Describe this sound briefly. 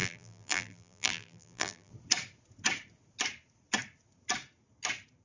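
Condor heavy-duty kukri machete chopping into a branch on a wooden chopping block.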